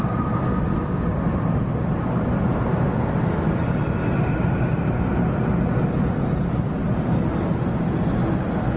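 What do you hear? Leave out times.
Steel roller coaster train running along its track, a steady loud rumble echoing through a large enclosed hall.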